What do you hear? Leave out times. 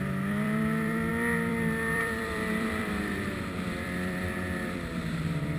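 Snowmobile engine running under a rider on a trail, its pitch rising and falling with the throttle.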